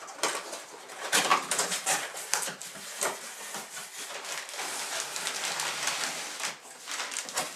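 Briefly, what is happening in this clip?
Cardboard box being opened and handled: flaps and end pieces clicking and scraping.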